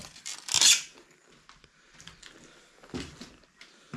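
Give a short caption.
Footsteps crunching and scraping over broken glass and debris on a floor, in irregular bursts of clicks and crackles.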